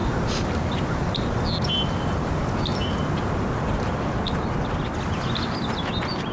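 Scattered short bird chirps over a steady, even background hiss of outdoor ambience.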